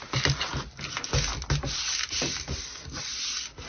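Hands pressing a layered card panel onto a cutting mat with a cloth: soft rustling and rubbing of cloth and paper, with a few light knocks.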